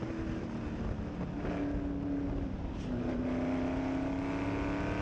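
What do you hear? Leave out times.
Open-wheel race car's engine running at racing speed, heard from the cockpit.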